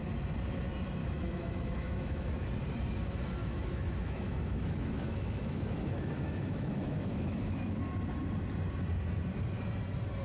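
Double-stack intermodal well cars rolling past close by: a steady, loud noise of steel wheels running on the rails.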